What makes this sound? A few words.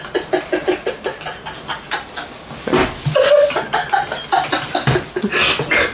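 laughter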